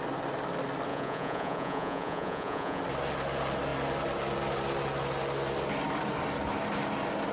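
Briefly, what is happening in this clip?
Rescue helicopter's rotor and engine running overhead in a loud, steady drone.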